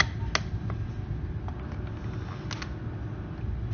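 Small metal bolts and 3D-printed plastic parts clicking and tapping as M3 bolts are handled and set into the extruder's front piece by hand: two sharp clicks just after the start, then a few fainter ones later. A low steady hum runs underneath.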